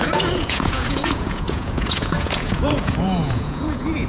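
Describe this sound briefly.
Tennis balls struck by racquets and bouncing on a hard court during a doubles point.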